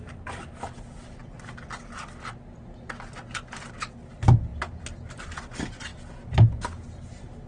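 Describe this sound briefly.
Plastic shrink wrap crackling as it is torn off a trading card box.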